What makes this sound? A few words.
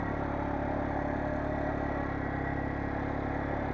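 ATV engine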